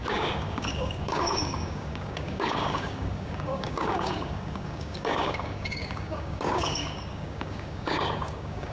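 Tennis ball struck back and forth with rackets in a rally, seven crisp hits about 1.3 seconds apart, with short high squeaks after some of them. A steady low hum runs underneath.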